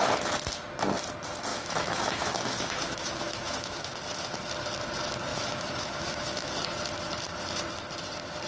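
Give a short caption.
Stick-welding arc from a 2.6 mm electrode at about 63 amps on an inverter welder.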